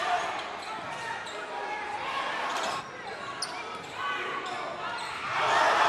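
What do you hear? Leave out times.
Live basketball game sound in a large gym: the ball bouncing, short sharp sounds of play, and indistinct voices from players and spectators.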